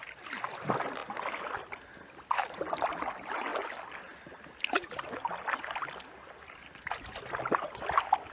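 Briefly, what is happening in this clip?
Kayak paddle strokes.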